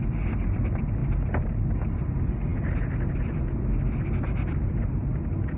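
Steady road and wind noise inside a car cruising at highway speed, with a single sharp click about a second in.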